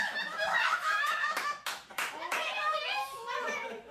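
Several people laughing and exclaiming loudly in high voices, with a few sharp hand claps about two seconds in.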